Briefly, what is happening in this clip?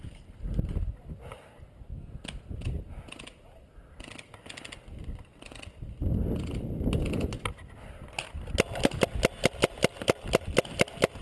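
Paintball markers firing in rapid strings of shots several times, with a low rumble between the strings.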